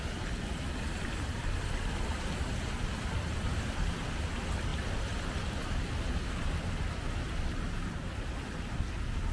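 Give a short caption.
Downtown street ambience: a steady rumble of city traffic.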